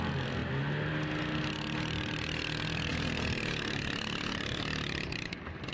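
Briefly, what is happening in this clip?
Small tiller-steered outboard motor running on a boat under way, its pitch rising and falling several times as the throttle changes, over a steady rush of water and wind.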